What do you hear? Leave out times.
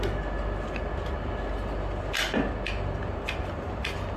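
Scattered light clicks and knocks of a BV20 note acceptor's hard plastic housing being handled and wiped with a wet wipe.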